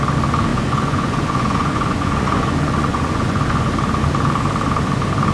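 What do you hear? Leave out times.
Steady hum of lab equipment running, with a thin, constant high whine over a low drone and no other events.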